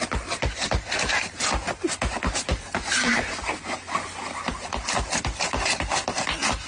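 Quick, irregular scuffing steps and thuds of shoes slipping and catching on an icy, slushy sidewalk, several a second.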